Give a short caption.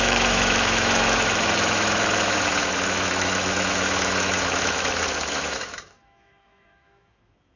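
Morton M5 five-cylinder four-stroke scale model radial engine running steadily with its wooden propeller turning.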